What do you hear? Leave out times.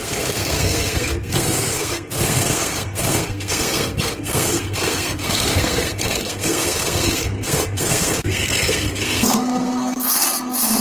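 Wood lathe turning a wooden blank while a hand-held turning tool cuts into it: steady scraping and hissing of the tool shaving the spinning wood, broken by many brief breaks.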